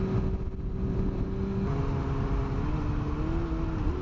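2005 Suzuki GSX-R600 inline-four with a short aftermarket exhaust running at steady cruising revs, with wind noise on the helmet camera. The engine note changes pitch about two seconds in and rises a little twice after that.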